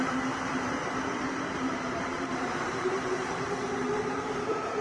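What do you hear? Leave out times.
Kaohsiung MRT Red Line metro train pulling out and gathering speed: a loud, steady run of wheels on rail with a steady hum.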